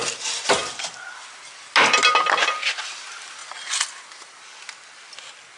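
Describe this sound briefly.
Firewood knocking and clanking against a 55-gallon steel drum stove as it is loaded into the firebox.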